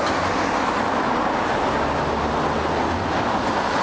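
Steady street traffic noise, a loud low rumble.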